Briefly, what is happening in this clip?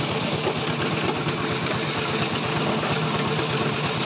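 Concrete mixer running steadily with an even engine drone.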